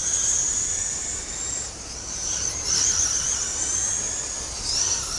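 Mudboss RC oval race cars lapping, their electric motors giving a high whine that rises and falls in pitch through each lap. The whine swells as a car passes close, about every two and a half seconds.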